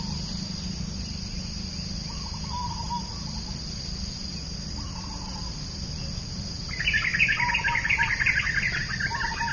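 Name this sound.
birds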